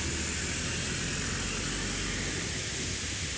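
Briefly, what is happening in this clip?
King Long XMQ6126G 12 m city bus pulling away from the stop on a wet road: its engine hums low under the steady hiss of tyre spray and rain.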